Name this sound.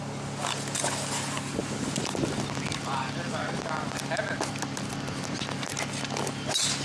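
golf shot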